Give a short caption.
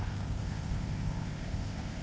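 Six-rotor DJI Agras T30 crop-spraying drone flying, its rotors giving a steady drone.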